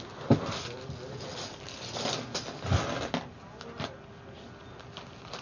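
A clear plastic packet rustling as it is opened, then small plastic Rubik's cube tiles clattering and tapping out onto a plastic tray, with a few sharp clicks.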